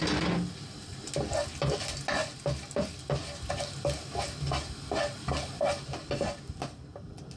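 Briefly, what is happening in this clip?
Wooden spatula stirring and scraping cumin seeds, cinnamon, cloves and a bay leaf around a nonstick pan as they fry in hot oil.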